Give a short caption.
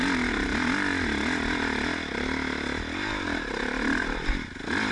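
Honda dirt bike engine revving up and down as it is ridden along a rough wooded trail, the throttle opening and closing again and again.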